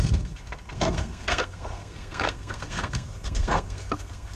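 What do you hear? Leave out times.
Old carpet and padding being pulled and torn off a car's rear floor.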